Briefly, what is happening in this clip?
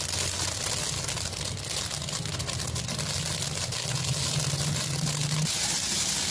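Handheld sparklers burning, with a continuous fizzing hiss full of fine, rapid crackles from the spitting sparks.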